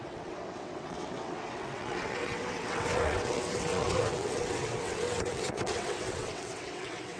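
Late model stock car V8 racing engines running hard at speed, a steady engine note that swells about three seconds in and eases off toward the end.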